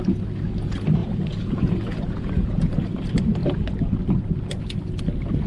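Water slapping against a small boat's hull and wind on the microphone, over a steady low hum from the bow trolling motor. A few sharp clicks come about four and a half seconds in.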